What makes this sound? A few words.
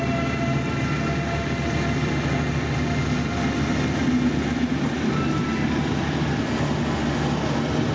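train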